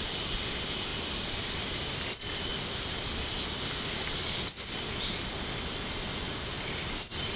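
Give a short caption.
Forest ambience: a steady, high-pitched insect drone.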